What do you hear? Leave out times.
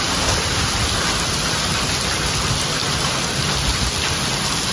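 Heavy cloudburst of rain mixed with small hail pelting a paved lot, a steady dense hiss throughout.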